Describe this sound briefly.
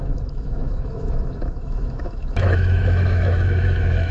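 Muffled underwater noise picked up through a camera housing.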